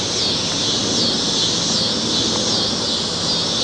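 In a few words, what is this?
insects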